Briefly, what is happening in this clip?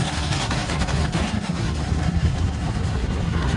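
Automatic car wash heard from inside the car: water spray and rotating brushes working over the glass and body make a loud, steady wash of noise over a low rumble.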